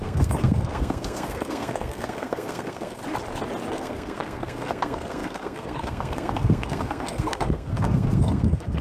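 Horses' hooves clip-clopping at a walk on a dirt and rock trail: several horses in a line, their footfalls overlapping in an irregular patter.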